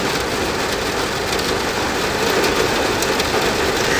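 Steady background noise, an even hiss with no distinct events, swelling slightly in the second half.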